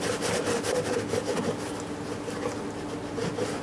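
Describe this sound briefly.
Scrubbing and wiping a moped's air filter box during cleaning.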